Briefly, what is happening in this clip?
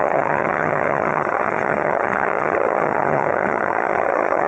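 Distant Eurocopter EC135 rescue helicopter running on the ground, a steady rushing drone that swells and fades slightly.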